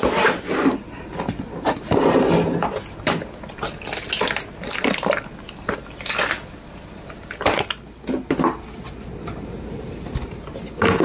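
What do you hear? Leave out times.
Cucumbers being handled in a plastic storage box, with scattered light knocks and rustles.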